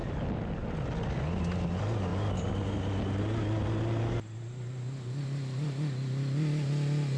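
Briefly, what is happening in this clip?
BMW K100 1000cc inline-four engine of a trophy kart worked hard on a lap, its note rising and falling with the throttle, heard from on board.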